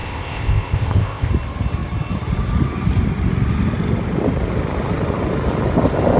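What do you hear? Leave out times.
Wind buffeting the microphone on a moving vehicle, over a low rumble of travel.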